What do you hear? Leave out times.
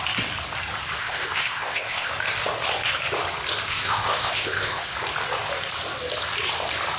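Water dripping and trickling from a sandstone overhang onto rocks and a shallow pool: a faint, steady patter of many small drips and splashes.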